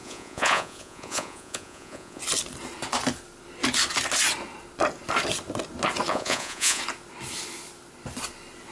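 Handling of a DVD's paper booklet and plastic case: scattered rustles, taps and clicks of paper and plastic.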